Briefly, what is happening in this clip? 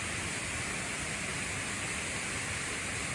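Steady, even rush of creek water running down a steep channel, unchanging throughout.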